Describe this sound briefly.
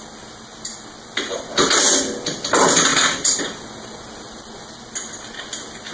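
Small metal hardware clinking and rattling against a steel frame as bolts, washers and lock nuts are fitted to a lawn sweeper's pivot points.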